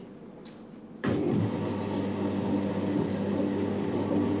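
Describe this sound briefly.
Electric motor of a vertically sliding whiteboard system moving its board panels.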